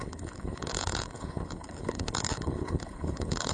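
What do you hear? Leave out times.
Wind rushing over a bicycle-mounted camera's microphone on a fast road descent, over a low rumble of bike tyres on asphalt.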